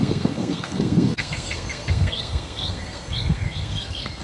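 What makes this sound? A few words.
birds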